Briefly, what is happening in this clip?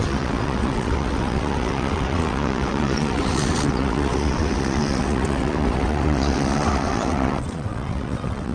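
Steady city road traffic noise, a continuous low rumble of passing vehicles.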